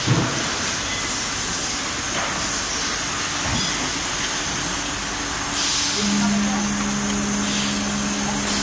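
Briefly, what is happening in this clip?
Factory machine noise from an automatic filter assembly line: a steady hiss with a low hum underneath.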